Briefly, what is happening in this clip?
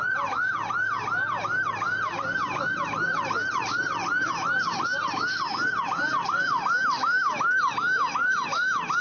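Police siren on its yelp setting.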